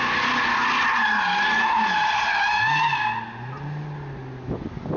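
Corvette V8 drifting, its rear tyres squealing in a wavering note while the engine note dips and then rises and holds. The squeal stops about three seconds in, leaving the engine, and irregular thumps take over near the end.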